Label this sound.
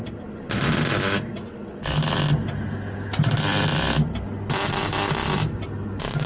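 welder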